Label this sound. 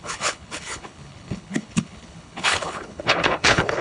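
clothing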